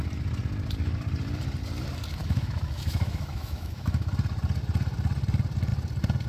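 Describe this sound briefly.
Four-wheeler ATV engine running under load, revving up and down as the machine churns through a deep mud hole.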